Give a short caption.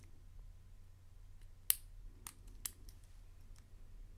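A steel lock pick scraping and clicking against the pins inside a Kwikset-style pin-tumbler lock cylinder held under tension: irregular small metallic clicks as pins are lifted and searched for.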